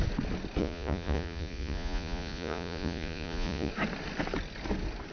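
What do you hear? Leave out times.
Giant Trance full-suspension mountain bike rolling down a dirt singletrack.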